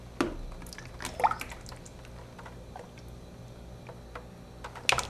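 Thick cold process soap batter poured from a large plastic container into a plastic measuring pitcher: a soft, quiet pour with a few light clicks and knocks of plastic. The batter has just been brought to emulsification and is being split off into pitchers.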